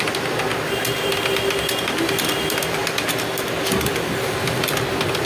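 Background noise picked up by a phone's microphone: a steady hum with many scattered short, sharp clicks.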